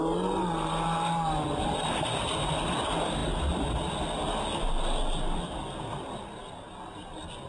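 Several children yelling as they jump together into a swimming pool, then the rushing noise of the splash and churning water, fading away over the last couple of seconds.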